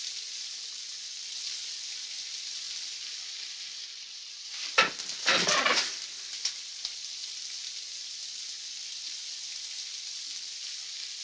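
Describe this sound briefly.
Steady hiss from an old film soundtrack.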